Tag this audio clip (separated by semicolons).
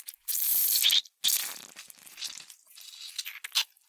blood; flesh; gore; Squelch; Squelching; tear